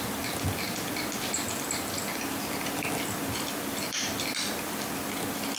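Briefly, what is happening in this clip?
Scattered light clicks and taps of cats pawing and biting at the toys dangling from a small sisal-post cat tower.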